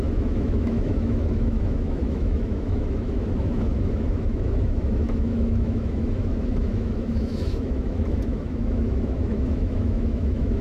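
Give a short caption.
Steady road noise inside a car cruising at motorway speed on a rain-soaked road. A low rumble of tyres and wind carries a steady hum from the drivetrain.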